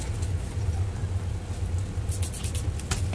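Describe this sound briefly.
A raw whole chicken being stuffed and handled in a plastic tub, with a few sharp clicks and knocks.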